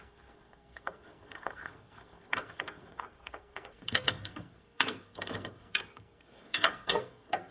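Irregular light metallic clicks and scrapes as a hex nut is threaded onto a steel mounting bolt by hand and tools are handled against the trailer bracket, growing denser and louder about halfway through.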